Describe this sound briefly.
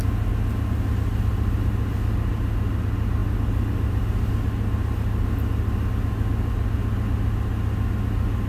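Steady low rumble of ship engine-room machinery, even throughout, with a faint steady hum above it.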